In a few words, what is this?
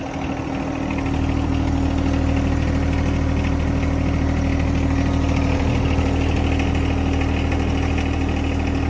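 tractor engine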